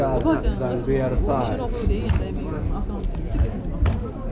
silent landscape garden, Ryoanji, Kyoto - what is there about this garden, synonym for silence